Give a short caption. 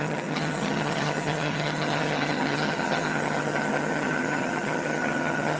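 Cornell D16 Versator (a disc-type deaerator with a 10 hp motor drive) running.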